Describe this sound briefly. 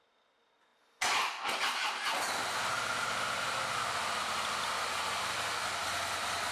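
A few faint clicks.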